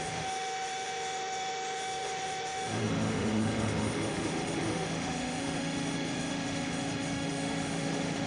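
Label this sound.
milling machine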